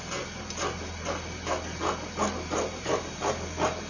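Scissors snipping through doubled Ankara fabric: a steady run of about ten cuts, two to three a second, as a pattern piece is cut out along marked lines.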